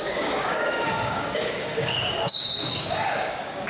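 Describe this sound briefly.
Basketball game sounds in a large, echoing gym: a basketball dribbling and bouncing on the hardwood court among players' and spectators' indistinct shouts and calls.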